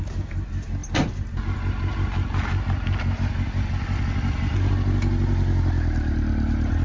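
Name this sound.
motorcycle engine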